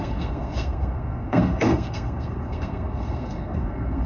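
Two short knocks about a quarter second apart, the second the louder: hard fired ceramic being set down and handled.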